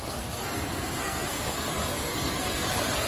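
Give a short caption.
Big ocean surf.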